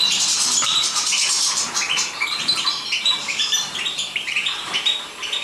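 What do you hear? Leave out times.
European goldfinches chirping and twittering, with many quick, high calls overlapping almost without pause.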